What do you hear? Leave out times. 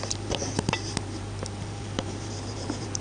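Scattered light clicks and taps of steel parts being handled and shifted on the fly press bed, a dozen or so irregular small knocks, over a faint steady low hum.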